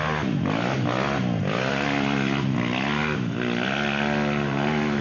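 Dirt bike engine revving hard, its pitch dropping and climbing again several times.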